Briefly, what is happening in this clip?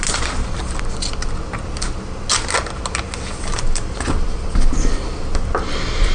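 Trading cards being handled and sorted by hand.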